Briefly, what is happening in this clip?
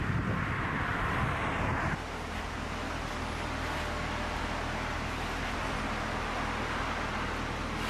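Road traffic.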